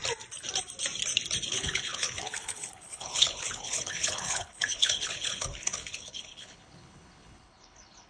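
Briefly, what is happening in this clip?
Small hand whisk beating a milky liquid mixture in a glass bowl.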